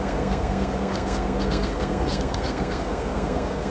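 Felt-tip marker writing on paper: faint scratchy strokes over near-silent room tone with a faint steady hum.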